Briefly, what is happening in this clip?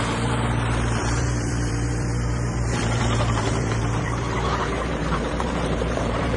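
JCB 8026 CTS mini excavator's diesel engine running steadily while the machine slews and works its hydraulics.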